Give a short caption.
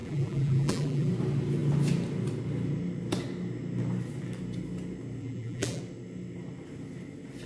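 Tarot cards being dealt and snapped down onto a wooden table: a handful of sharp clicks.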